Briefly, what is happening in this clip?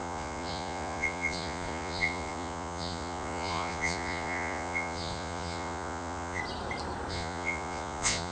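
Blue jay calling: long runs of short, rapid, high chirps mixed with clipped lower notes, over steady background noise.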